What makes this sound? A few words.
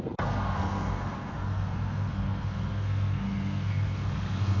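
engine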